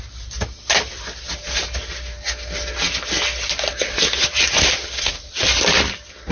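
Black nitrile glove being turned right side out and worked onto the hand: a run of rubbery rustling, stretching and small snaps, louder about five and a half seconds in.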